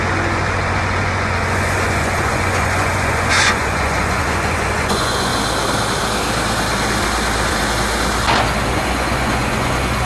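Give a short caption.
Engine of a tracked rice combine harvester running steadily.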